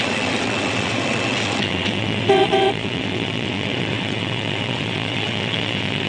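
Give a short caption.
Heavy diesel earthmoving machinery running steadily: a road trimmer milling compacted formation-layer fill, with its conveyor dropping the spoil into a dump truck.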